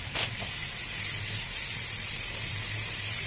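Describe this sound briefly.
Gas welding torch flame hissing steadily while aluminium is welded onto a motorcycle engine crankcase with home-cast aluminium filler rods.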